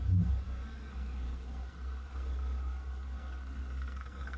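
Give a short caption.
Subaru Outback H6 crawling over rutted mud: a steady low rumble from the car, broken by several heavy thumps and knocks as the body and suspension hit bumps.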